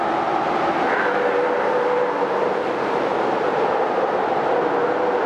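A large crowd of sea lions calling all at once inside a sea cave, a continuous dense din of overlapping barks and groans with no single call standing out, with surf washing underneath.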